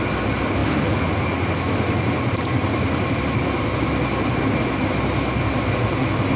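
Chicken simmering in yogurt gravy in a karahi, bubbling and sizzling with a steady crackling hiss.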